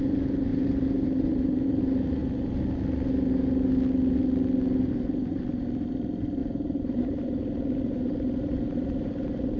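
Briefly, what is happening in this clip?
Moto Guzzi V7's air-cooled transverse V-twin running under way.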